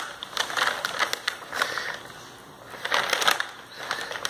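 Paper takeout bag crinkling and rustling as it is handled and opened by hand: clusters of sharp crackles in bouts, with a lull about two seconds in.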